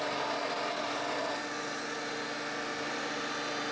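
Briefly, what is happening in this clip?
Stone-working power tools running on granite.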